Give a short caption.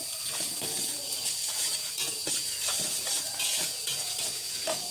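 Garlic sizzling as it fries in a large hot metal basin, with a steady hiss.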